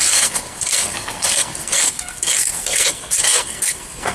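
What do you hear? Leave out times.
Mason's trowel working cement-sand plaster onto a brick wall.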